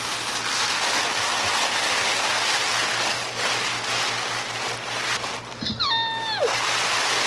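Thin plastic shopping bag crinkling and rustling as it is handled and opened. About six seconds in, a short squeal falls in pitch.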